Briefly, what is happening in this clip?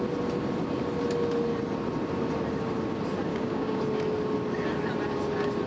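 Airbus A320 cabin noise heard from a seat over the wing as the plane rolls on the ground after landing: the twin jet engines' steady roar and rush, with a tone that slowly falls in pitch.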